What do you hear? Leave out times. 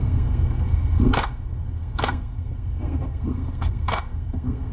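Camera shutter clicks, four sharp ones with the last two close together, over a steady low hum.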